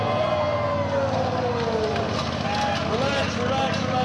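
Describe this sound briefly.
Rock bouncer buggy's engine revving hard on a steep dirt hill climb.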